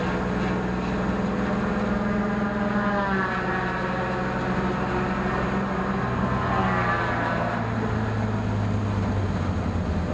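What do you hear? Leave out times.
Car engine running steadily at low speed, heard from inside the cabin of a ChumpCar endurance race car, its pitch shifting a few times.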